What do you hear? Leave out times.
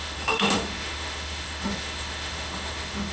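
Metal clinks and knocks as a Club Car Precedent golf cart rear axle shaft is pushed into its housing to line up its splines.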